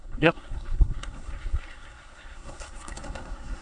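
Low wind rumble on the microphone in an open boat on a lake, with one short spoken "yep" about half a second in.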